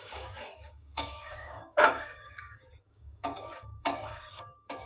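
Metal spatula stirring watery masala gravy in a metal kadai, a soft swishing for about the first second, then about five sharp metallic knocks of the spatula against the pan, some ringing briefly, the loudest about two seconds in.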